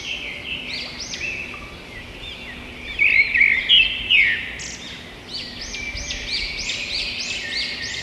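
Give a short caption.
Small birds chirping and twittering in repeated bursts over a faint steady hum.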